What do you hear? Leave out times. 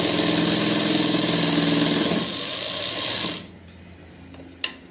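Sewing machine stitching fabric in three runs.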